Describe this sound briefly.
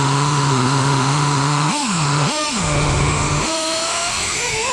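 Traxxas T-Maxx's 3.3 two-stroke nitro engine, loud, revving as the RC truck drives.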